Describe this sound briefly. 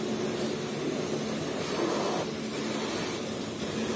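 Self-service car wash high-pressure wand spraying water onto a foam-covered car: a loud, steady hiss of spray over a steady low hum.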